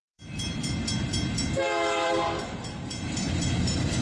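Approaching freight train led by three EMD SD70M diesel locomotives: low engine rumble under a bell ringing about four strikes a second. One short horn blast sounds a little under two seconds in.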